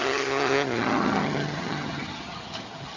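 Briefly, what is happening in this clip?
Mud bog truck engine revving hard through the pit, its pitch rising and falling in surges.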